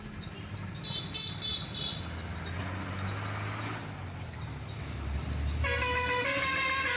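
Compressed-air spray gun hissing as clear finish is sprayed onto carved wood, under a low engine rumble from a vehicle. Short high beeps come about half a second in, and a long steady vehicle horn blast sounds from about five and a half seconds in to the end, the loudest sound here.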